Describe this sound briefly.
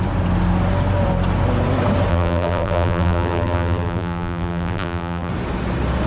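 Land Rover Series pickup's engine revving hard under load as it drives through a muddy water hole, with its wheels spinning and throwing up mud and water.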